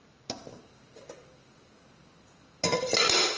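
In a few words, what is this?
food pieces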